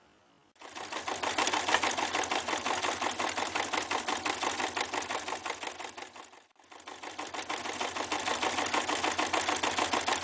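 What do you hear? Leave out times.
Reads 300 electric zigzag sewing machine stitching through a leather belt, its needle going up and down in a fast, even rhythm.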